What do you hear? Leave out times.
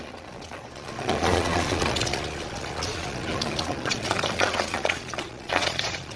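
Excavator demolishing a flat-roofed house: brick and concrete rubble crashing and clattering down in repeated irregular bursts over the steady hum of the excavator's engine.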